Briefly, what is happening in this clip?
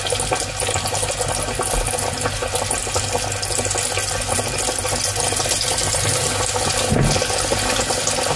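Chicken wings deep-frying in hot oil in a stainless steel pot: a steady crackling sizzle that grows busier.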